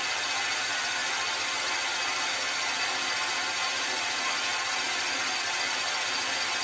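Metal lathe running steadily as a twist drill is fed into the spinning workpiece, drilling a hole through it.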